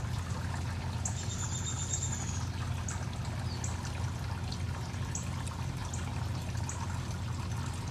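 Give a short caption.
Steady trickling, pouring water over a low steady hum.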